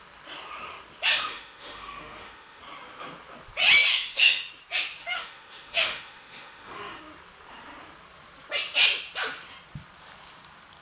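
Puppies play-fighting, giving short high yips and barks: one about a second in, a quick run of several around the middle, and another two or three near the end.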